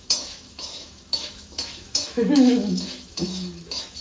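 Steel spoon stirring corn kernels in a steel kadhai, with repeated scrapes and clinks of metal on metal. A brief voice sounds about two and a half seconds in.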